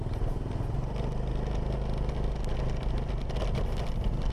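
Motorcycle engine running steadily at low road speed, heard from the rider's seat, with faint scattered knocks from the rough road.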